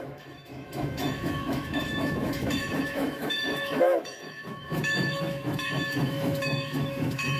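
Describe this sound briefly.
A train sounding a chord signal of several notes together: two long blasts.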